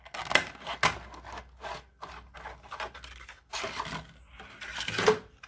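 An SSD in its clear plastic blister pack being handled and shifted on a wooden desk: an irregular run of plastic clicks, taps and scraping, busiest about three and a half to five seconds in.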